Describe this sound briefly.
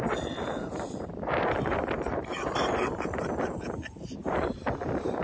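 Wind buffeting the microphone: a loud rushing rumble that rises and falls in gusts.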